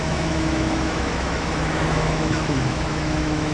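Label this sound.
van engine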